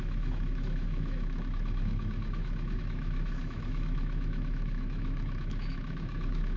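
Fishing boat's outboard motor running steadily at slow trolling speed, a low even hum.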